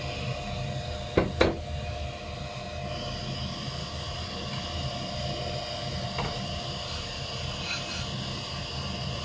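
A steady low mechanical hum with a faint steady whine above it, and two sharp knocks close together about a second in.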